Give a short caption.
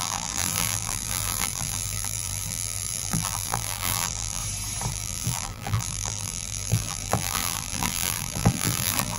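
Hands mixing and squeezing crumbly whole-wheat flour and water into roti dough in a plastic bowl.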